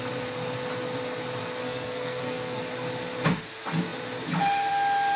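Stepper motors driving a large 3D printer's bed fast along its ball-screw Z axis, giving a steady whine: the extra noise the new ball screws make on fast bed moves. Two short knocks come about three and three and a half seconds in, and then a higher-pitched steady whine takes over.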